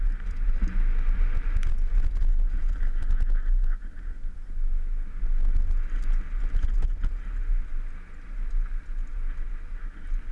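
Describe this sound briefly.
Mountain bike ridden fast down a dry dirt trail: steady wind rumble on a helmet-mounted camera's microphone, with tyre noise on the dirt and many small rattles and knocks from the bike over bumps.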